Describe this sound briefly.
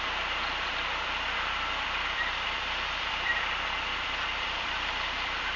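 Cessna 172 engine at low power with steady cabin noise as the plane floats in the landing flare.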